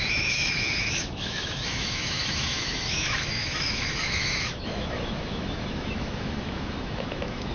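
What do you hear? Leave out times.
Handheld rotary tool with a small carving burr grinding into beech wood.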